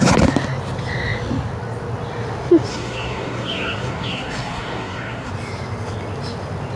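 A burst of knocks and rubbing from the phone being handled and set down, then a quiet outdoor background with a few faint bird chirps.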